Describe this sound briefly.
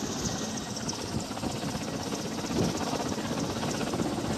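Helicopter running close by.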